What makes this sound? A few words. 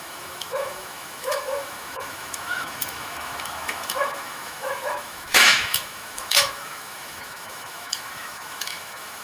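nail gun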